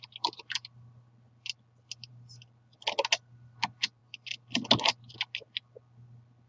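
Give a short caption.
Computer keyboard typing in short bursts of keystrokes with pauses between them.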